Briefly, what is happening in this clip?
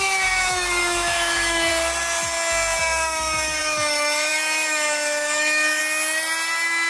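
Ridgid compact handheld router running, its bearing-guided bit cutting a 1/8-inch lip around the inside of a circular hole in a pine board.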